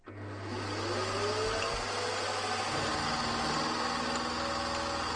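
Milling machine spindle motor starting and running up to speed, its whine rising in pitch over a steady hum; about three seconds in the note changes as the spinning end mill starts cutting the conrod blank.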